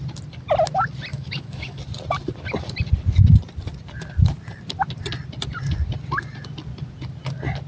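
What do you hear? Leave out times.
Young grey francolins (teetar) digging and pecking in dry, loose soil: scattered dry scratches and clicks, with soft short rising peeps now and then.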